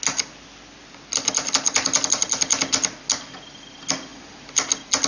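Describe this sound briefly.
Shift key of a mechanical keyboard with clicky blue-stem switches, mounted on Costar stabilizers, pressed repeatedly. The presses come in quick runs of clicks.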